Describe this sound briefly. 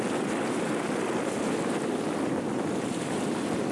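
Small waves lapping and breaking on a sandy river shore, a steady wash, with wind rushing across the microphone.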